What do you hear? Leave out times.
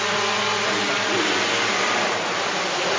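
Hexacopter drone's six electric motors and propellers running in flight, a steady many-toned buzzing whine.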